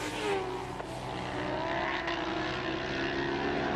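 Superbike race motorcycle engines running at high revs, several engine notes overlapping, their pitch gliding up and down as the bikes accelerate, shift and pass.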